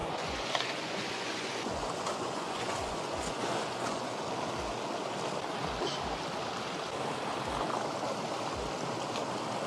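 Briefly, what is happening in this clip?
Shallow rocky stream babbling steadily, with a few short clicks and taps now and then.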